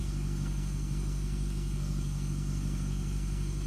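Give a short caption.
Turbocharged Acura RSX's four-cylinder engine idling steadily.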